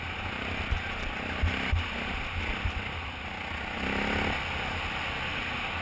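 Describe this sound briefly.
Off-road motorcycle engine running under a rider on a rough dirt trail, revving and easing off, heard through a helmet-mounted camera with wind noise and a few sharp knocks from bumps.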